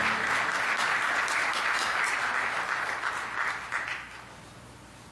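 Audience applauding, with many individual claps, dying away about four seconds in.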